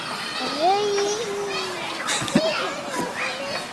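A toddler singing on a swing: one long held note that lifts in pitch about a second in, followed by shorter rising and falling sung sounds. A sharp click comes about halfway through.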